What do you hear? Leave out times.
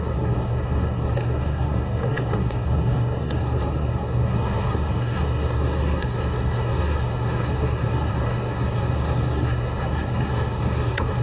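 A steady low machine hum in the background.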